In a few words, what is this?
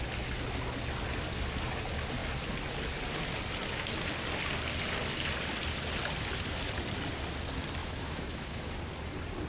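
fountain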